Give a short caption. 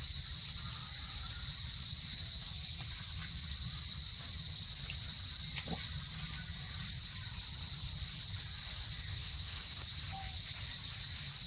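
Steady, high-pitched insect drone from a chorus of insects, holding unbroken at one level.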